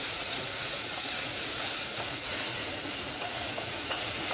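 Diced onion frying in hot oil with mustard seeds, a steady sizzle, while a wooden spatula stirs and scrapes it around an enamelled pot.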